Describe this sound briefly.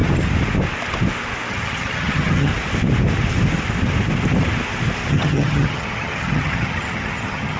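Gusty wind buffeting the microphone over a steady rushing background of wind.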